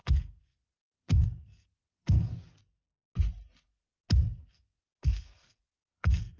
Sound effects > Human sounds and actions
Stompy Walk
steps of various intensity on a grimy floor steady and determined
footsteps, ground, walking, steps, wet, floor